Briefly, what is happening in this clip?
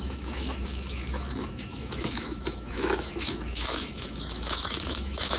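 Clear plastic shrink-wrap being picked at with the fingers, torn open and peeled off a box, with irregular crinkling and crackling.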